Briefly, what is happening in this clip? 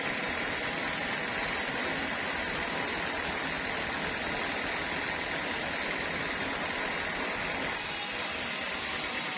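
Vertical band sawmill running with its blade cutting lengthwise through a teak log: a steady whine over the rush of sawing.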